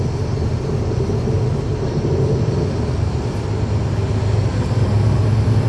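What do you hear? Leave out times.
Caterpillar C13 ACERT diesel engine of a 2009 NABI 40-foot suburban bus, heard from on board, running at a steady idle.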